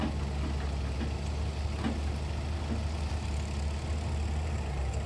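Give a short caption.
Hyundai 210 crawler excavator's diesel engine running steadily as the machine digs and swings.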